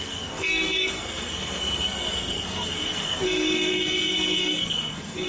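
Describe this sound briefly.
Vehicle horns honking in street traffic over a low traffic rumble.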